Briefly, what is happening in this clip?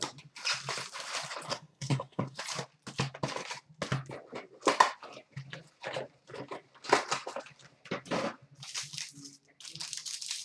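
Hockey card packs being handled and torn open: irregular crinkling, rustling and tearing of the pack wrappers and the cardboard box they are pulled from.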